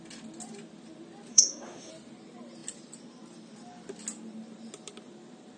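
Lovebird giving short, sharp, high-pitched chirps: one loud chirp about one and a half seconds in, softer squeaks a few seconds later, and a few small clicks.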